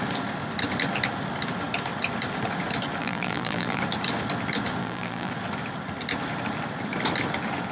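Typing on a computer keyboard: irregular light key clicks, a few a second, over a faint steady hiss.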